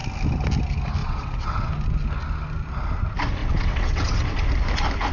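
Mountain bike being ridden over a park path and then a bumpy dirt trail: steady tyre and wind rumble with rattling clicks from the bike over bumps, getting rougher and louder about three seconds in.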